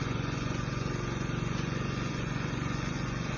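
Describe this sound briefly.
Walk-behind motor hoe (rotary tiller) with its small engine running steadily under load as its tines work the soil.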